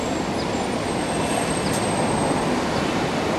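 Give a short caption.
Steady city traffic noise.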